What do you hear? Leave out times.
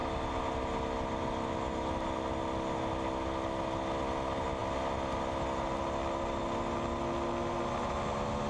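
Aprilia Tuono V4R's V4 engine running at steady highway speed, heard from on the bike with wind rush.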